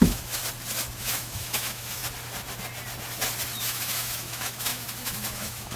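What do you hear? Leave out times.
Plastic bag crinkling and rustling in irregular crackles as it is rubbed over a horse's coat.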